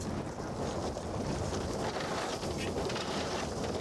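Steady road noise and wind noise inside a car driving along a dirt forest road, with wind rushing over the microphone.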